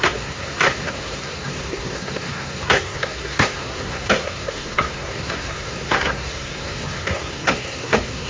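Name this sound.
wood chopping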